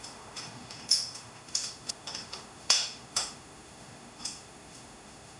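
Hand wrench clinking and ticking on metal as the rubber-mounted turn-signal nuts are snugged up on a motorcycle's front end. The clinks are irregular, loudest about half a second in and around two and a half seconds in, and die away a little past the middle.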